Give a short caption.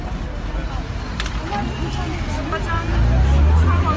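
Indistinct voices of people at the roadside.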